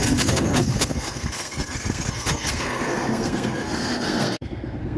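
Oxy-acetylene cutting torch with a wash tip, hissing steadily as it cuts away steel, with a rapid stream of sharp crackles and pops. About four and a half seconds in it cuts off abruptly to a quieter steady background.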